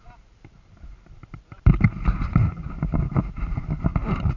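Mountain bike riding over a rough dry dirt trail, heard through the bike- or body-mounted camera: a rumbling rattle with irregular knocks and clicks that starts suddenly about two seconds in.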